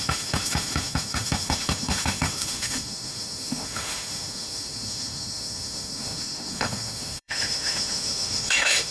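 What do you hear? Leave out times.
Steady high-pitched shrilling of an insect chorus.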